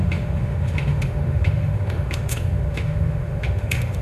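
Small, irregular clicks and ticks of metal parts as the tension arm of an MK8 dual-gear extruder is worked onto its gear shaft, over a faint steady low hum.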